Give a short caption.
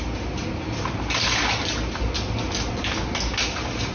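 Knife slicing through raw chicken breast on a plastic cutting board: quiet cutting with scattered light scrapes and taps, over a low steady hum.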